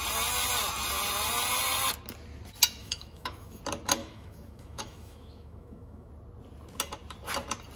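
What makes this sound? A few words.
impact driver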